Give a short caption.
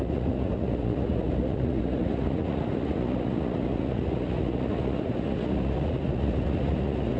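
Steady low rush of wind and road noise on a bike-mounted action camera, with the KTM Duke 390's single-cylinder engine running beneath it at road speed. The bike is brand new and being run in.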